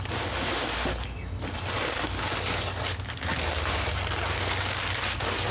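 Sheet of packing paper being handled and crumpled, rustling in a series of bursts over a steady low hum.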